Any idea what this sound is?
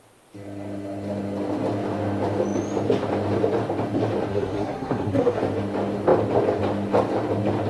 Sound effects > Objects / House appliances
Washing Mashine
Old recording, made probably with phone left next to a working washing machine, in early 2015.